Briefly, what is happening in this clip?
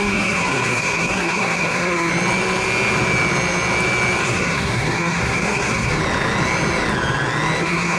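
Electric hand mixer running steadily, its beaters working a thick cream cheese frosting to beat out the lumps of unsifted confectioners' sugar. The motor whine dips briefly in pitch a few times.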